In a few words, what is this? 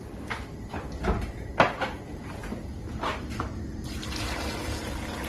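pouring water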